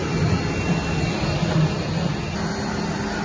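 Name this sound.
pressure washer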